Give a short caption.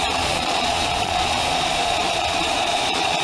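Steady hiss of steam escaping from a 15-inch gauge steam locomotive standing in steam, with a whistling edge to it.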